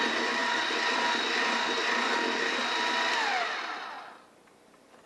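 Handheld electric mixer running steadily as its beaters work a thick butter, sugar and egg mixture in a glass bowl. A little over three seconds in it is switched off, and its whine falls in pitch and dies away.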